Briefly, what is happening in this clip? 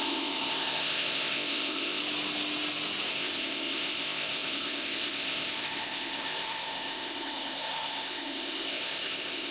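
Ruinuo CNC wood router running steadily.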